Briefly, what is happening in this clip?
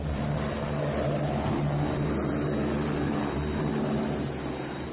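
Sun Joe electric pressure washer running: a steady motor and pump hum under the hiss of the high-pressure spray as it strikes the tire, wheel and door panel.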